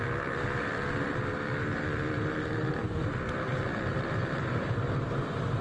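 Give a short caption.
Yamaha Sniper MX 135's single-cylinder engine, running a power-pipe exhaust and geared 14-39, accelerating hard through the gears.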